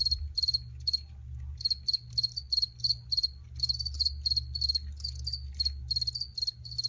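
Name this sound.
cricket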